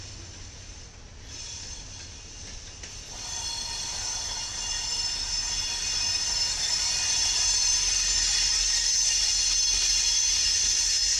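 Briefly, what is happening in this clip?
Freight train's covered hopper cars rolling through a curve, wheels squealing in a set of steady high tones over a low rumble.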